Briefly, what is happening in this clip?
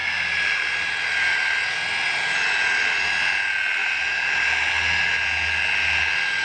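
Electric rotary car polisher running at a slow speed setting with a wool pad, its motor giving a steady high whine as the pad works coarse cutting compound across the paint to remove fine scratches.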